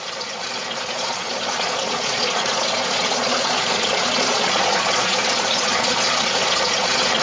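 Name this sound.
running water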